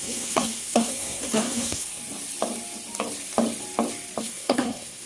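Wooden spatula scraping and knocking against a metal kadai as vegetables are stir-fried, with a steady sizzle underneath. The strokes come irregularly, about two a second.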